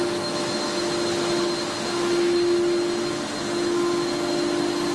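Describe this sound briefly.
Vacuum membrane press running with a steady whining hum.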